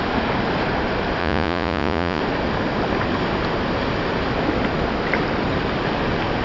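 Steady rush of river water flowing over riffles.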